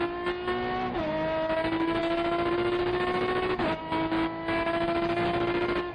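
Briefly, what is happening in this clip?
Race car engine heard from inside the cockpit, accelerating hard and loud. Its pitch climbs through the gears and drops sharply at each upshift.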